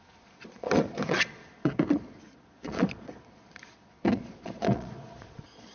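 A series of sharp hard-plastic clicks and knocks as drone batteries are handled and slotted into their charging hub, the loudest two near the end.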